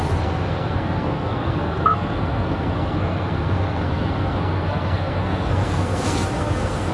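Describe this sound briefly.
Steady low road and engine rumble inside a moving car's cabin, picked up by a phone microphone.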